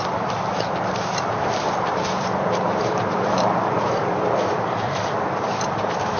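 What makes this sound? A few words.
footsteps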